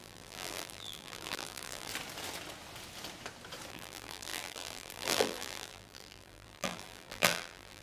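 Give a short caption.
Handling noises of a delivered package being fetched.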